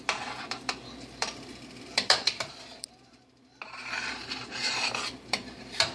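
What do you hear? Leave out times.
Metal spoon scraping along the bottom of a metal roasting pan and clinking against its sides as it scoops up pan juices to baste a roasting turkey. The clinks are sharp, several of them, with scraping stretches in between.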